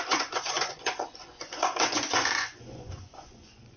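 Metal table knife scraping and clinking against a glass jar while digging out solid white coconut oil. A quick run of clicks and scrapes dies down about two-thirds of the way through.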